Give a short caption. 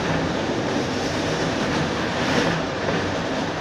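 A train running at speed, heard from aboard: a steady rumble of wheels on the track.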